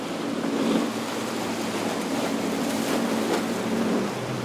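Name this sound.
motorboat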